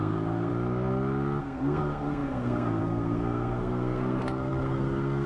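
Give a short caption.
Zontes 155 cc single-cylinder scrambler engine accelerating under way.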